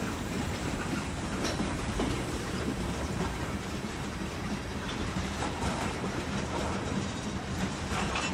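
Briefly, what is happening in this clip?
Freight cars of a Norfolk Southern train rolling past close by. The wheels click and knock over the rail joints under a steady rumble, with no locomotive in the mix.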